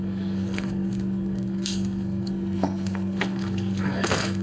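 Metal clinks of a flat-blade screwdriver and crescent wrench working a stuck case screw on an old moped engine case: a few sharp clicks, then a louder clatter near the end, over a steady low hum.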